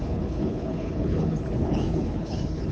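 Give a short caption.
Cabin running noise of a Kawasaki–CSR Qingdao Sifang C151B electric multiple unit travelling at speed: a steady, even rumble of wheels on rail, heard from beside the door.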